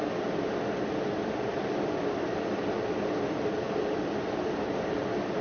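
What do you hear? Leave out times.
A steady, even hum with hiss, strongest in the low-middle range, with no clicks or changes.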